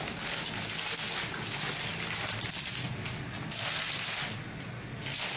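Clear plastic packaging around a large pad of paper crinkling and rustling in uneven surges as hands handle and smooth it.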